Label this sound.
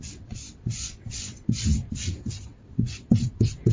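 ink applicator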